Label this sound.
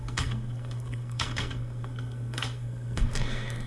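computer keyboard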